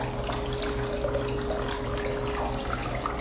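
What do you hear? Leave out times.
Bathtub tap running, a steady stream of water splashing into a full bath. A steady tone sounds underneath the whole time.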